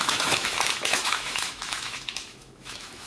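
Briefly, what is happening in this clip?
Paper being crumpled by hand close to the microphone, in three long crinkling bursts.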